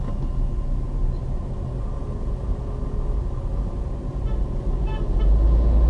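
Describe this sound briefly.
Car driving, heard from inside the cabin.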